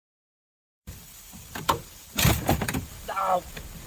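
After about a second of silence, a few knocks and one loud clunk about two and a half seconds in, then a brief voice.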